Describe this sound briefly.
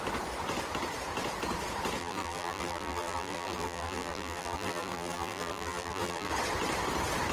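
Vande Bharat Express trainset sounding two long horn blasts as it approaches at about 130 km/h.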